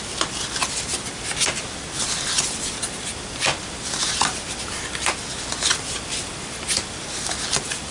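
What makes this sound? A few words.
playing cards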